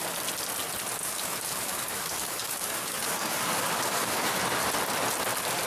kimmeridge bay water dripping down cliff